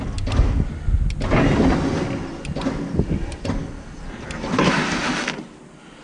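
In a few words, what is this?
winch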